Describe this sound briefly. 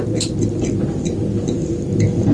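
A man laughing almost silently: faint breathy wheezes and small mouth clicks.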